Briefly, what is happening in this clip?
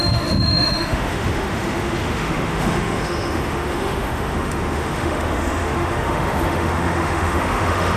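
Street traffic noise that swells as heavy vehicles pass.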